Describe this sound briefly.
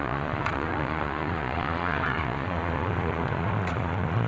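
Chevrolet 1500 pickup truck's engine running at low speed as it tows a parade float past, over steady street noise.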